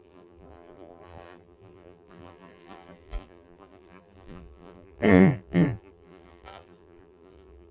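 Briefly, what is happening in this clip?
Close-miked eating: a man chewing salmon larb and rice, with many small mouth and utensil clicks over a faint steady hum.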